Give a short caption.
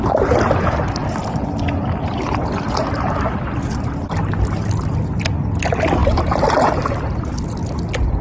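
Stand-up paddleboard paddle strokes: the blade dipping and pulling through river water in splashy surges, with dripping in between.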